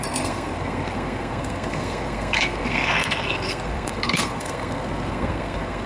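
Cloth rustling as it is handled and positioned at a sewing machine, with a few small sharp metallic clicks, the loudest about two-thirds of the way through. The machine itself is not running.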